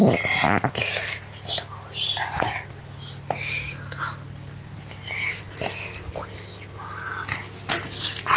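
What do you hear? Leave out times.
A person whispering in short, breathy phrases close to the microphone, with a few sharp clicks.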